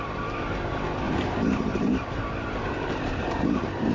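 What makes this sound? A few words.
dirt bike engine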